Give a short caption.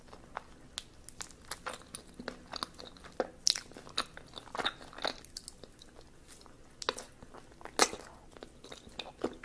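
Close-miked chewing of chewy Korean rice cakes (tteok) in a sticky red sauce, with many irregular sharp mouth clicks and smacks.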